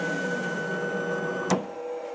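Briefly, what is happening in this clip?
CNC router spindle (800 W) milling through a sheet: a steady whine over harsh cutting noise.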